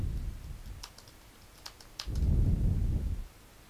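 Typing on a computer keyboard: irregular clicking keystrokes. A low rumble sits under the clicks at the start and again from about two seconds in, for about a second.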